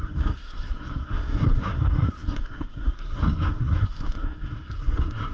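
Snowshoe footsteps crunching and thumping through deep snow, an irregular run of steps with the loudest about one and a half seconds in, over a steady hiss.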